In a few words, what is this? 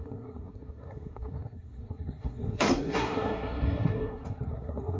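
rifle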